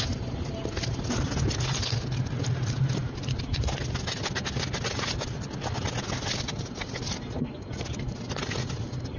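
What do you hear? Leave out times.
Paper banknote being folded and creased by fingers: soft crinkling, rustling and scratching of the paper.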